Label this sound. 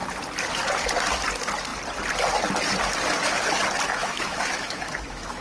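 river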